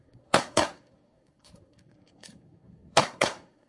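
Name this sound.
pistol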